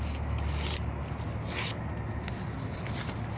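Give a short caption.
A sheet of paper being folded and creased by hand: short crisp rustles and rubbing strokes over a steady low rumble.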